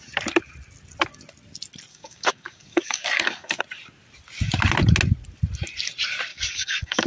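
Shoes scuffing and stepping on bare rock, with scattered small scrapes and clicks and a heavier footstep about five seconds in. From about six seconds in, water trickles from a plastic bottle onto the stone as a hand rubs the wet rock.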